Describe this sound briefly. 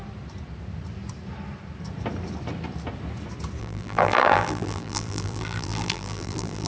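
Scattered small clicks and knocks from handling a welding wire spool on a MIG welder's spool holder and retaining knob, and from unwinding the wire inside the metal cabinet.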